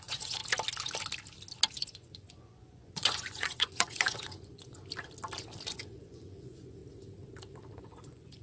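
Live catfish and climbing perch flapping in shallow water in a metal basin: bouts of quick wet splashes and drips, one at the start and another about two and a half seconds in, then only the odd drip.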